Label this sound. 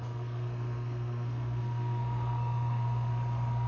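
machine hum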